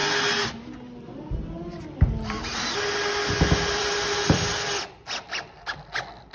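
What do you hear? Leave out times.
Cordless drill drilling pilot holes through a chipboard shelf board and driving tek screws into the steel racking beam below. It runs in several separate spells.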